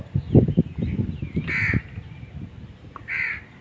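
Two short bird calls, about a second and a half apart, after a few soft low thumps in the first second.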